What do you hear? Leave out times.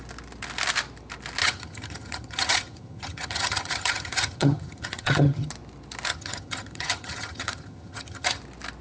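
Rapid clicking and clacking of a GAN356 X plastic speedcube being turned fast by hand during a speedsolve.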